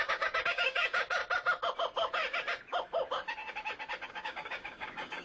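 Fowl clucking in a fast, even run of short calls that grows fainter about halfway through.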